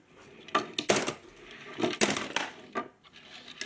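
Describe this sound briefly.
Die-cast metal toy cars clinking and clattering as they are handled, set down on a tabletop and knocked against one another, in a string of sharp irregular knocks.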